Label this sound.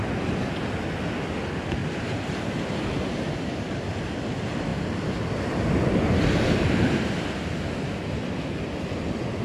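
ocean surf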